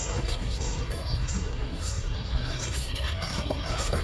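Birds chirping over steady outdoor background noise: short high chirps every half second or so and a quick trill about three seconds in.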